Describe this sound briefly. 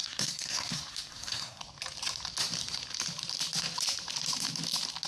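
Plastic food packet crinkling and crackling as it is handled, in a quick run of small sharp clicks.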